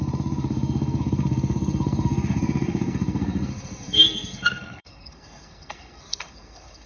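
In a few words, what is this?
vehicle engine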